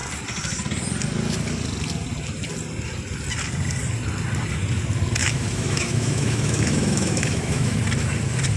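Steady drone of a motor vehicle's engine running nearby, with scattered light clicks and one sharper click about five seconds in.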